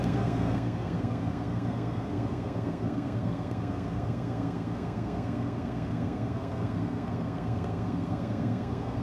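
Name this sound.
fan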